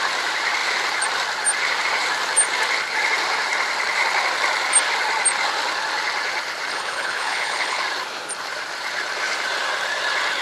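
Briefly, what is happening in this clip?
Steady outdoor background noise, a fluttering hiss with a few faint, tiny high ticks scattered through it.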